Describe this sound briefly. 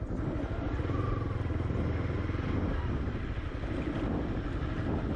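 Honda CB300 single-cylinder motorcycle engine running under way on a rough dirt trail.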